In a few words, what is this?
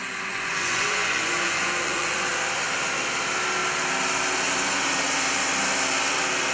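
skid steer engine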